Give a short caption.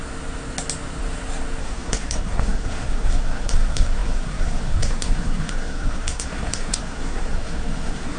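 Scattered sharp clicks of a computer mouse and keyboard, most coming in quick pairs.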